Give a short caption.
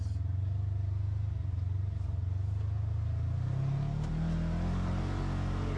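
Polaris General XP 1000 side-by-side's twin-cylinder engine running steadily while driving, heard from inside the cab.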